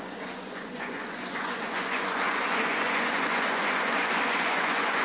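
Audience applauding, the clapping building up over the first two seconds or so and then holding steady.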